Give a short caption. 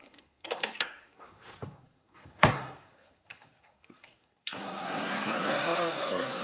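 Metal clicks and knocks as a flat spanner tightens the collet nut on a Bosch POF 1400 ACE router bit, with a few louder knocks.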